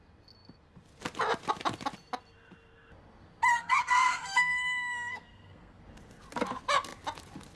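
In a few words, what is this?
rooster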